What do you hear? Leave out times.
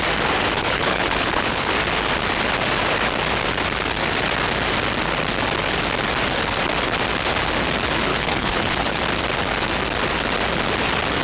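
Motorcycle riding at steady speed: a loud, even rush of wind noise over the microphone mixed with the engine and road noise, with no breaks or changes.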